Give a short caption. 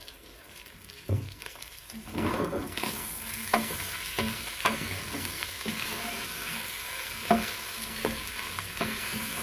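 Beef cubes sizzling in oil in a stainless steel pot while a wooden spoon stirs them, knocking against the pot many times.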